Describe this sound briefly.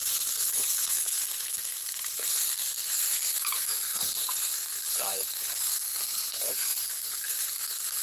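Fish sizzling in a hot pot as it is braised, with the clicks and knocks of a utensil stirring.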